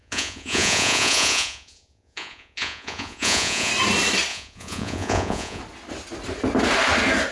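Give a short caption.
Short bursts of a power tool on the ATV's wheel lug nuts, coming on and off again and again.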